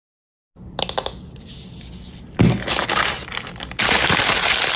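A few quick clicks, then a single sharp snap about halfway through, then steady crinkling and tearing of thin blind-bag wrapping paper being handled.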